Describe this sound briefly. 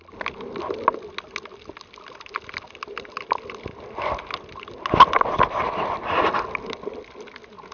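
Underwater ambience picked up by an action camera held below the surface over a coral reef: muffled water movement with many scattered sharp clicks and crackles.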